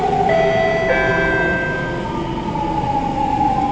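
Siemens C651 metro train braking into a station, heard from inside the carriage: the traction motors' whine sinks slowly in pitch over the running rumble. About half a second in, a cluster of steady, high inverter tones cuts in, then fades out by around two seconds.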